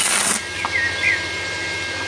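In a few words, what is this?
welding arc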